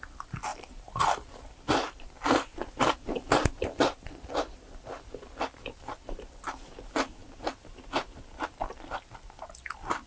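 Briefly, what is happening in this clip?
Close-miked chewing and crunching of Milka chocolate, dense and irregular.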